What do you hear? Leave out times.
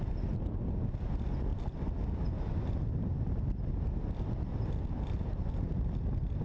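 Wind rushing over the microphone of a camera on a bicycle ridden at speed, a steady low rumble mixed with road noise.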